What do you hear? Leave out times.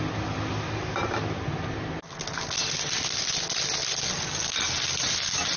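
Food frying in hot oil in a pan.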